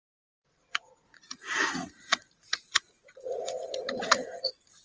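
Silent at first, then a handful of sharp clicks and a short scrape as a hand-held trimming blade cuts into a cow's hoof, with a muffled sound lasting about a second in the second half.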